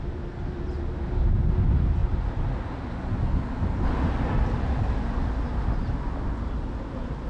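Outdoor ambience of road traffic and wind on the microphone: a steady low rumble, swelling about one and a half seconds in, with a louder rush about three and a half seconds in.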